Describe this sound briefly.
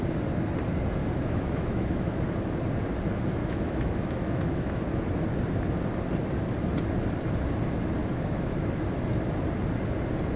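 Steady rumble of engine and airflow noise inside an airliner cabin on final approach, with a few faint clicks.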